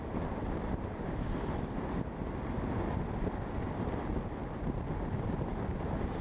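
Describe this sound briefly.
Yamaha XT660Z Ténéré's single-cylinder engine running while riding, nearly buried under steady wind noise rushing over the bike-mounted camera's microphone. The sound holds evenly throughout.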